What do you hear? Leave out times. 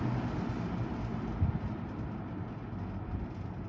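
1980s Kmart K-223 box fan switched on.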